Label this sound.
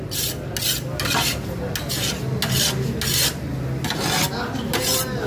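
ladle in pot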